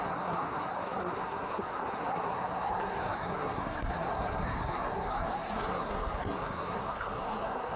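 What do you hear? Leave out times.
Small mountain stream rushing over rocks.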